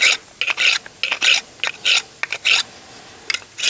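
Steel knife blade being sharpened on a flat river rock used as a makeshift whetstone: a dozen or so quick scraping strokes, about three a second.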